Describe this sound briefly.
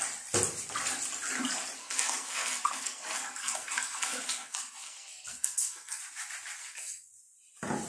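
A hand sloshing and stirring thin liquid primer in a plastic bucket, mixing in ochre tint. The splashing thins out and stops briefly.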